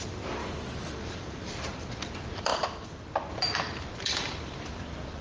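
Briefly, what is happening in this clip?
A handful of sharp metal clicks and clinks from hand tools: a spark plug socket on an extension and a ratchet handle being fitted together in the plug well.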